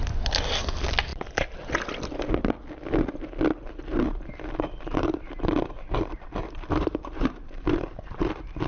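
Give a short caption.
Close-miked eating: jelly sweets bitten and chewed, with many quick crunches following one another throughout.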